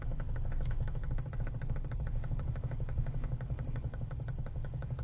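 Rapid, even computer clicks, about ten a second at first and slowing toward the end, as handwritten strokes in a drawing program are undone one by one; a steady low hum runs underneath.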